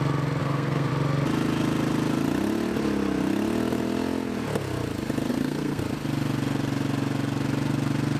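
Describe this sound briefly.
Turbocharged Predator 212 single-cylinder engine running under load on a water brake dyno, its revs rising and falling several times with sudden jumps in the engine note. It is dying as it comes onto boost, which the builders blame on the pulse-pump fuel system.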